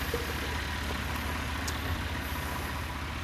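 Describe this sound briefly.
A steady low engine rumble, like a motor vehicle idling, running through with little change, with a few faint clicks.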